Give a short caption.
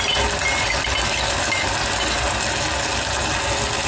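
Wet tomato, garlic, ginger and green-chilli paste sizzling in hot oil in a kadhai, stirred with a wooden spatula. The spatula knocks and scrapes against the pan now and then.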